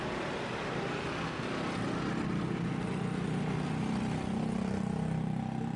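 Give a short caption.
A Boeing 777-300ER's two GE90-115B turbofans at takeoff thrust as the airliner rolls, lifts off and climbs away.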